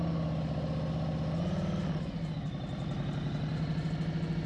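Harley-Davidson motorcycle's V-twin engine idling just after start-up, with a slight blip of the throttle about two seconds in, then settling back to an even, pulsing idle.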